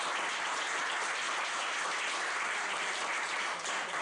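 Small seated audience applauding, steady clapping throughout.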